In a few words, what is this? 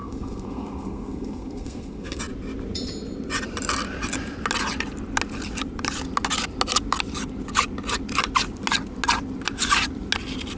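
pan scraping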